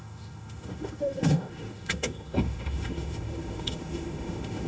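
Golf cart driving along with a low rumble, and a sharp knock about one and a half seconds in, the loudest thing heard, followed by a few lighter clicks.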